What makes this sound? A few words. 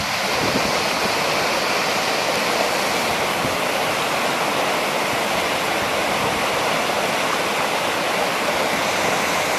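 waterfall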